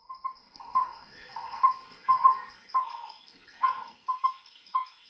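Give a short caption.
Collared owlet calling: short, mellow whistled notes repeated in phrases of one, a quick pair.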